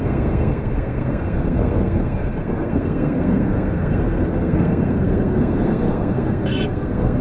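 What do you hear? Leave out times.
Steady wind rush on the microphone over a Bajaj Pulsar N160's single-cylinder engine, the motorcycle running at cruising speed.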